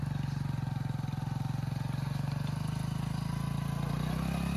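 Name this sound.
motorcycle engine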